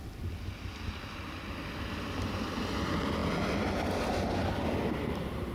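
Wind rumbling on the microphone, with a rushing noise that swells to a peak about four seconds in and then fades away.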